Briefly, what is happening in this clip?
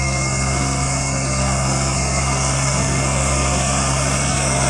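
New Holland 3600-2 tractor's three-cylinder diesel engine running steadily under load, pulling a fully loaded trolley.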